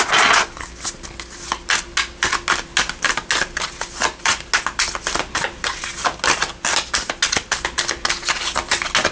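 A deck of tarot cards shuffled by hand: a long run of quick, dry card clicks, several a second.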